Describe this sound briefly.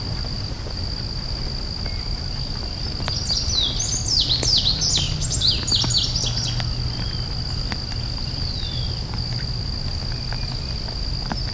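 Summer evening outdoor ambience: a steady, high-pitched insect drone runs throughout.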